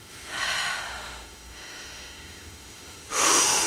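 A woman breathing from exertion: a soft breath out about half a second in, then a sudden, louder intake of breath near the end.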